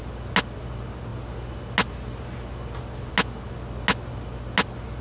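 Six sharp clicks counting in the tune, two slow then four twice as fast, over a faint low steady hum.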